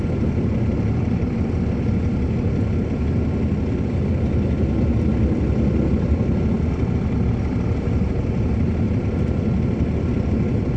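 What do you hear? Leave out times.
Caterpillar C13 ACERT diesel engine of an MCI D4500CL motor coach running steadily, heard from inside the bus: a continuous low drone.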